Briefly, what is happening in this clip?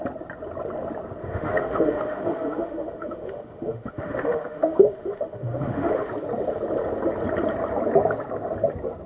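Scuba divers breathing underwater.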